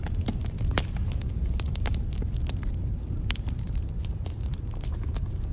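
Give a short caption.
Wood campfire crackling, with scattered sharp pops and snaps at irregular intervals.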